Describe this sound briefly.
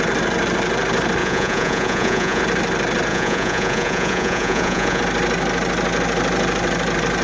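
Hyundai Galloper 2.5 TDI's four-cylinder turbodiesel engine idling steadily, heard close up in the open engine bay.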